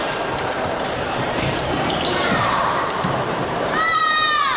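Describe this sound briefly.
Badminton play on wooden courts: rackets striking shuttlecocks in sharp clicks, and sneakers squeaking on the floor in several high sliding squeaks.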